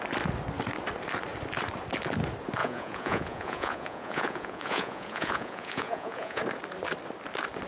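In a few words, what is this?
footsteps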